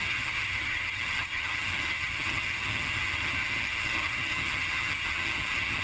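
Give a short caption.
Steady rush of wind and tyre noise on asphalt from travelling along a highway, a constant hiss over a low rumble, with no change in speed or pitch.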